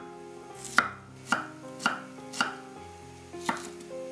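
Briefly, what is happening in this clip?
Kitchen knife chopping zucchini on a wooden cutting board.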